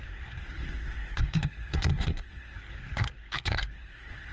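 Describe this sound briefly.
Rushing water of a shallow rocky stream, steady throughout, with irregular clusters of sharp, loud knocks as an American dipper pecks at the camera right at the lens.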